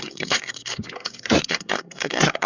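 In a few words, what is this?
foil wrapper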